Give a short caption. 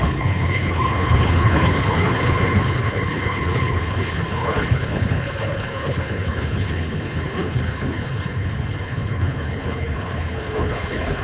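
Trenitalia Pop ETR104 electric multiple unit pulling in along a station platform and slowing, with a low running rumble and a high steady squeal.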